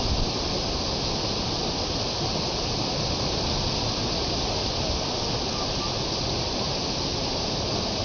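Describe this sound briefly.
Steady rush of stream water pouring from pipe outlets into concrete trout-farm raceways.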